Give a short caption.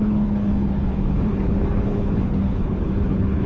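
Honda sport motorcycle riding at speed.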